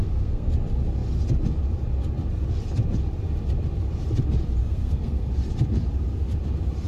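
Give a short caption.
Steady low rumble heard inside the cab of a Ram pickup truck rolling slowly through deep snow: engine and tyres working through a snow-covered parking lot, with a couple of brief louder swishes along the way.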